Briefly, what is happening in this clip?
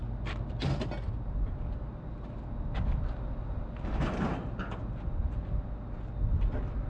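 Scrap metal being handled in and out of a pickup bed.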